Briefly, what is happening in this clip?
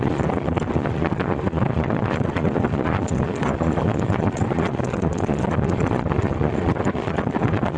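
Wind buffeting the microphone, held out of the open door or window of a moving passenger train, over the train's steady running noise.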